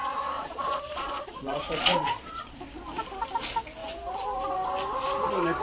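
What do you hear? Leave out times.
A flock of Tetra laying hens clucking at close range.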